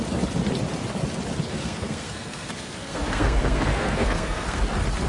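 Heavy rain pouring steadily onto a hard tiled courtyard floor. About three seconds in, a deep rumble swells up under the rain for a couple of seconds and is the loudest part.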